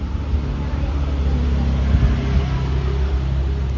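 A steady low mechanical hum, like a motor or engine running, a little louder in the middle.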